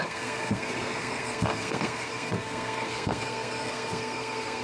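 A wooden rolling pin works pie dough on a stainless steel counter, giving several sharp knocks at irregular intervals. A steady mechanical hum runs underneath.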